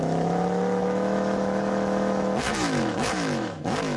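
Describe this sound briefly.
Yamaha R1 sportbike's inline-four engine running while stationary.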